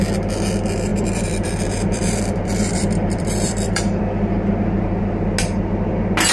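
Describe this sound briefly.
A glass cutter scoring tinted mirror glass.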